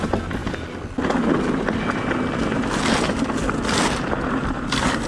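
Mountain bike being ridden over a stony trail: tyres rolling on rock and the bike rattling, a rough noise that grows louder about half a second in, with three brief louder rushes later on.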